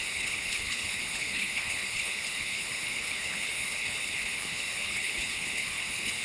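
Steady, faint rush of storm runoff falling as waterfalls off sandstone canyon walls during a flash flood, an even hiss that cuts in abruptly and cuts off abruptly.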